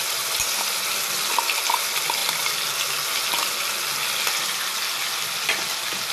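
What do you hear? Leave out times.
Onion, garlic and ginger paste sizzling as it goes into hot mustard oil in an aluminium kadhai, with a few light clinks of a spoon scraping the steel mixer jar.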